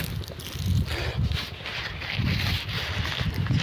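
Footsteps on dry, cloddy field soil: a few irregular, dull steps with some rustle.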